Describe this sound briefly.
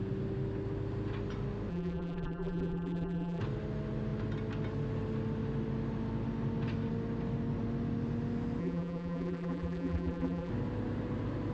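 Diesel engine of a tracked feller buncher running steadily as its boom and saw head grab and move a tree butt. Its pitch rises and falls slowly, with a few light clicks over it.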